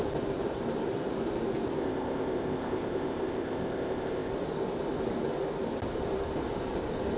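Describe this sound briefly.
A steady low mechanical hum with a faint tone in it, unchanging throughout.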